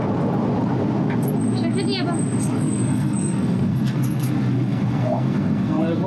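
Steady, loud low rumble of street traffic engines, with brief snatches of voices and a thin high whine for about two seconds near the middle.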